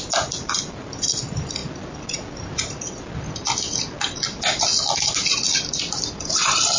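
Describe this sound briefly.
Foil wrapper of a Hershey's Kiss crinkling and crackling as fingers peel it open.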